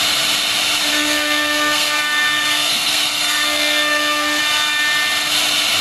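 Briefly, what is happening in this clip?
CNC router spindle running with its bit carving a relief pattern into a wooden board: a steady cutting hiss with high whining tones that come and go as the cut goes on.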